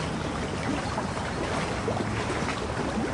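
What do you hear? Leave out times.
A paintbrush working acrylic paint on a stretched canvas: a faint, steady scratchy rustle of bristles, with many small scattered taps and clicks.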